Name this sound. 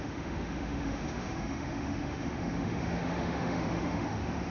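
vehicle engine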